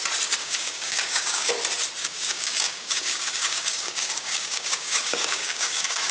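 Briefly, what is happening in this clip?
A wheel brush scrubbing a foam-covered alloy wheel: scratchy, hissing bristle strokes with irregular sharp clicks as the brush knocks against the spokes.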